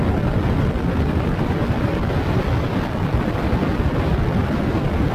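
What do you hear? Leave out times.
Steady, loud noise of a vehicle on the move, with no clear engine note standing out.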